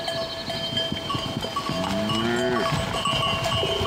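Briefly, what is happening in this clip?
Bells on grazing livestock ringing on and off, several bells of different pitch clinking irregularly as the animals move.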